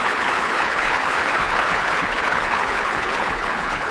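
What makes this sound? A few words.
applause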